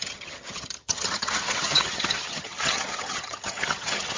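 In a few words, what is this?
paper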